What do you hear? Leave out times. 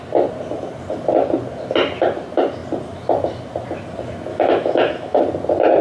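Neeva Baby home fetal Doppler's speaker crackling and scraping as its probe is slid over a gelled belly.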